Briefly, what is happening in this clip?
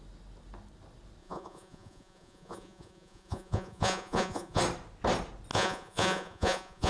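Garlic cloves being pounded to crush them.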